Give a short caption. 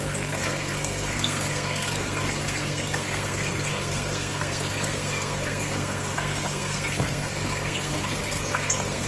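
Aquarium filter running: a faint, steady trickle of water with small drips over a low, steady hum.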